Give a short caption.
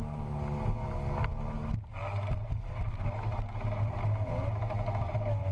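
Tohatsu M50D2S two-stroke outboard driving a water-jet unit, running hard and steady under way upriver through shallow rapids.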